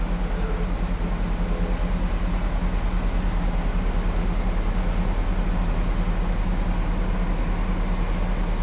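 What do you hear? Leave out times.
Steady engine drone of farm machinery running at a constant speed, with a fast, even throb and no change in pitch or level.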